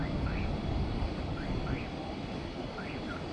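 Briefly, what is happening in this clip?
Floodwater from the open spillway gates of Srisailam Dam, a concrete gravity dam, rushing down the spillway in a loud, steady roar.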